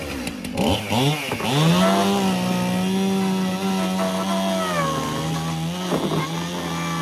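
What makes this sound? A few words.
chainsaw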